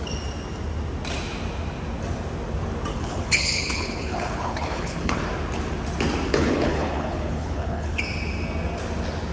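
Badminton rally: sharp racket strikes on the shuttlecock, three of them with a high ringing ping, the loudest a little under three and a half seconds in.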